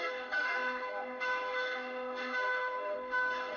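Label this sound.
church bell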